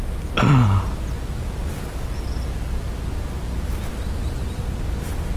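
A man's short falling vocal sound, like a sigh, just under a second in, then a steady low background rumble with a few swells and a couple of faint clicks near the end.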